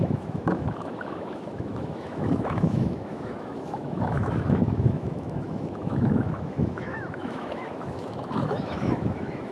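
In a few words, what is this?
kayak paddling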